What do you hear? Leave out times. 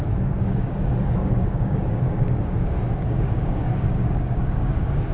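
Steady road and engine rumble inside a moving car's cabin.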